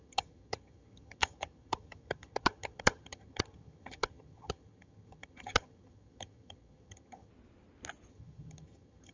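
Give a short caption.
Long fingernails tapping and scratching on a glossy black surface: many irregular, sharp little clicks of the nail tips, with short scratchy strokes between them.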